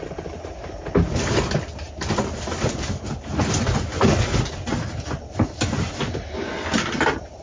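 Objects being handled and moved about on a workbench: irregular knocks, clacks and rustling, with a sharp knock about half a second in and the loudest one about halfway through.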